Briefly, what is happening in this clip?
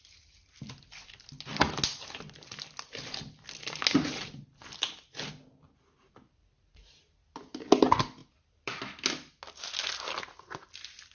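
Hands stretching, folding and squeezing slime, some of it full of small beads: sticky crackling and crunching in irregular bursts with short pauses between handfuls.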